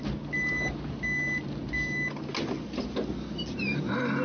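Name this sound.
car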